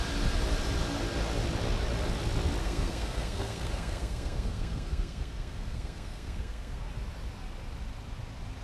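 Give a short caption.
A twin-engine jet airliner on low final approach overhead.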